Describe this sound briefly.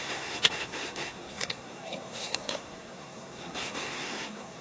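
Short hissing spritzes from a hand-pump spray bottle misting water, mixed with clicks of stones being picked up and set down.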